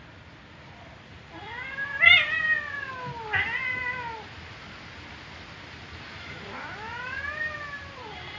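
Cat yowling in distress as dogs attack it: three drawn-out calls that rise and fall in pitch. The first, about one and a half seconds in, is the loudest.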